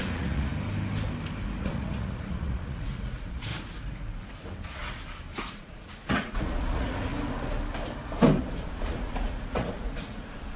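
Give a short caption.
Long wooden boards knocking and clattering as they are carried in and handled.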